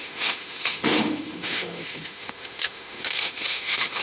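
Spades and a shovel digging into soil: several separate scraping strokes as the blades cut and lift earth.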